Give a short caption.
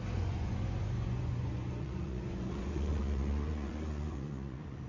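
Road traffic passing close by: a car and small trucks going by one after another, engines running with their pitch rising and falling as they pass.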